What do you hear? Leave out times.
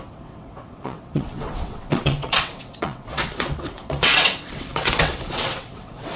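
An Upper Deck The Cup hockey card tin box and the pack inside it being handled and opened on a glass counter: irregular clicks, taps and knocks with short bursts of rustling.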